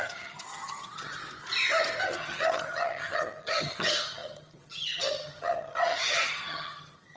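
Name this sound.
dog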